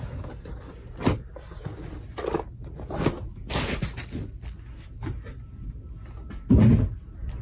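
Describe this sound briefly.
Cardboard box tray carrying a large RC crawler truck being lifted and shifted, with several short scrapes and knocks of cardboard.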